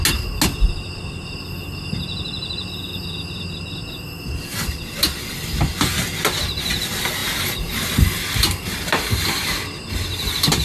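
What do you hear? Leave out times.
Crickets chirping steadily outside, with scattered clicks, taps and knocks of small objects being handled on a wooden desk.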